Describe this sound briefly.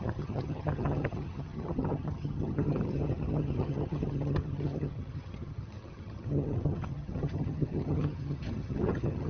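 Wind buffeting the microphone in uneven gusts, over the sea washing against the shore.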